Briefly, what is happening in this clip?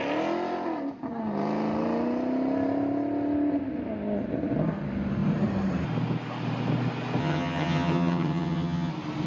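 Sports car engines revving and accelerating hard, the pitch climbing in repeated rising pulls through the gears and dropping back between them.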